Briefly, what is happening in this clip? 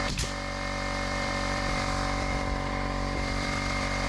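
An air compressor runs with a steady hum.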